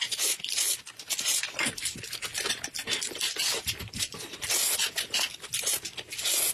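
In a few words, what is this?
eating noodles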